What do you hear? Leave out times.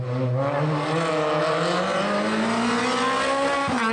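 Rally car engine at full throttle: the revs dip.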